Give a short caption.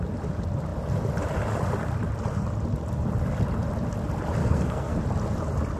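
Steady wind noise on the microphone over harbour water.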